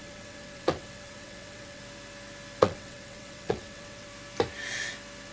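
Fingers tapping the pads and buttons of a Native Instruments Maschine MK1 controller: four soft, separate knocks at uneven intervals, then a faint brief rustle near the end.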